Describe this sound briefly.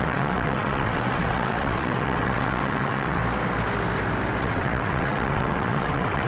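Two Mahindra Arjun 555 tractors' diesel engines running steadily together under heavy load, pulling one mouldboard plough deep through hard ground.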